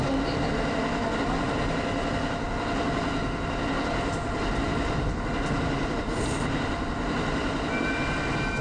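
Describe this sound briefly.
Electric train running at speed, heard from inside the car.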